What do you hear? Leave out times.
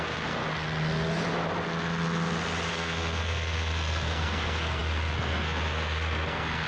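Paramotor engine and propeller running steadily in flight, heard close up from the pilot's harness, its level wavering only slightly.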